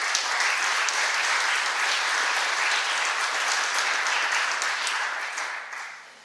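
Audience applauding. The clapping starts all at once, stays even, and dies away about six seconds in.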